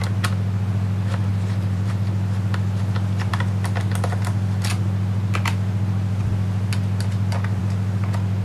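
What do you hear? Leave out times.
Scattered small clicks and ticks of a screwdriver turning screws back into a Dell Inspiron laptop at its CPU heatsink, over a steady low hum.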